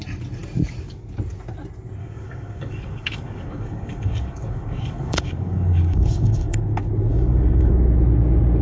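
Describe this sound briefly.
Car driving, heard from inside the cabin.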